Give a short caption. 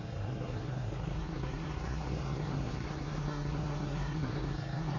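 An engine or motor running continuously.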